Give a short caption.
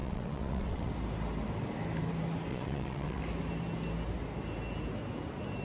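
Steady low rumble of outdoor city ambience, like distant traffic.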